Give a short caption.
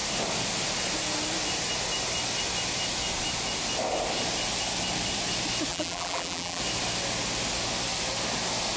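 High-pressure spray wand of a self-serve car wash bay spraying water onto a car, a steady hiss that does not change, with the bay's pump humming underneath.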